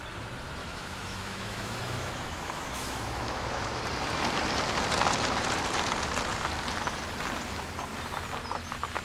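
A car driving along a tarmac street toward the listener, its tyre and engine noise swelling over the first few seconds and then easing off, with a few short clicks near the end.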